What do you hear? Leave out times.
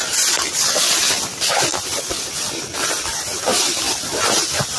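Footsteps through tall grass and weeds, with stalks and brush rustling against legs and the handheld camera, in an irregular walking rhythm.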